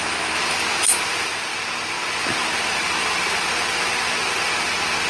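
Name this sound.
lighter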